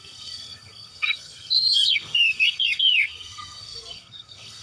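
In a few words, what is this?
songbird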